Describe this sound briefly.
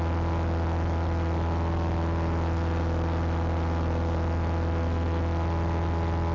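Cessna 172 Skyhawk's piston engine and propeller heard from inside the cabin in flight, a loud, steady drone with a deep hum at its bottom, holding constant power throughout.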